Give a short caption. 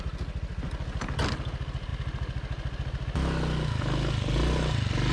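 Motor scooter engine running at low revs.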